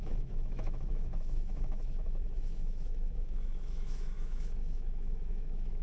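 A car driving on a snowy road: a steady, low road and engine rumble.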